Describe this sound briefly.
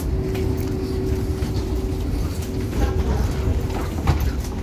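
Steady low rumble with a constant hum of aircraft and ground machinery, heard from inside an airport jet bridge.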